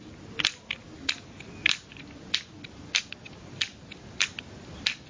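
Plastic rocker switch on a fidget cube being flicked back and forth, giving about ten sharp, evenly spaced clicks, a little under two a second.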